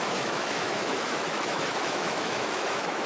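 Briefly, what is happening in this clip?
Flowing stream water, a steady rushing without any tone, its loudness stepping up or down a few times as the sound shifts between closer and farther stretches of water.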